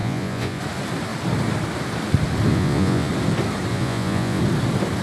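Heavy rain pouring steadily in a downpour, with a low rolling rumble of thunder building about one and a half seconds in. Two brief sharp ticks stand out over the rain.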